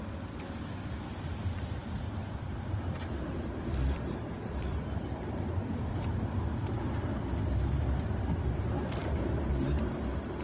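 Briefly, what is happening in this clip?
Sheffield Supertram tram running, a low rumble that slowly grows louder, with a few sharp clicks.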